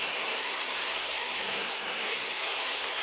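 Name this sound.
table saw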